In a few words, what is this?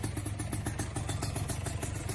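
motorcycle engine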